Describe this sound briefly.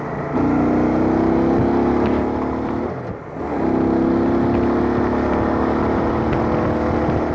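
Cruiser-style motorcycle engine running under way at road speed, heard from the rider's position.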